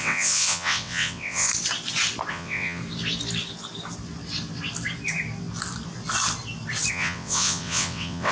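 Long-tailed macaques giving short, high-pitched squeaks and chirps, scattered irregularly, with a few sharp clicks and a faint low steady hum underneath.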